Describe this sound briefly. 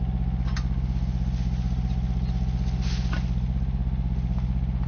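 IHI 9VX-3 mini excavator's small diesel engine running steadily at working speed, with a few sharp clanks from the machine as it works.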